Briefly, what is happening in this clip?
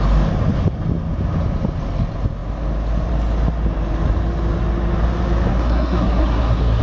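Diesel engine of a Sterling T93 mixer truck running.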